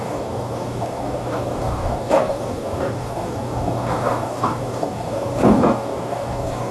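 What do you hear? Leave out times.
A few sharp knocks and clicks from small objects being picked up and set down, likely makeup products and tools.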